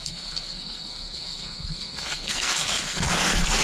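A steady high-pitched insect trill for the first two and a half seconds or so, then, from about three seconds in, louder footsteps crunching and rustling through dry fallen leaves.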